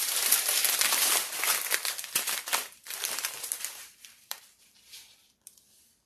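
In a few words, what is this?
plastic bag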